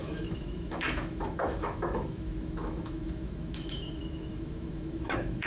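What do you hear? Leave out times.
Billiard balls clicking together on the table: scattered single hard knocks, some with a short ring.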